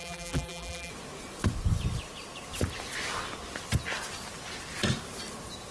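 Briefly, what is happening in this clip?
Hammer blows.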